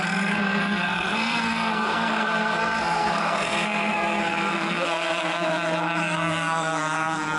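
Radio-controlled racing speedboats running flat out, their small motors giving a steady high-pitched drone with several tones at once from more than one boat. About five seconds in, one motor's pitch rises sharply; near the end one falls away and another rises.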